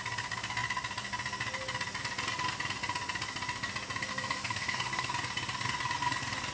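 7¼-inch gauge model Climax locomotive running along the track, a steady whine over a fast, even mechanical rattle.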